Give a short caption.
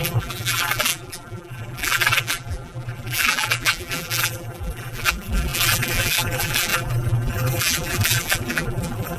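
Kitchen scissors snipping through dry, brittle sheets of roasted seaweed: a run of crisp, crackling cuts in quick clusters with short pauses between them, over a faint steady low hum.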